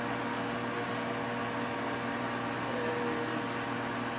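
Steady whirring hum of a ventilation system, even and unchanging, with a faint constant hum underneath.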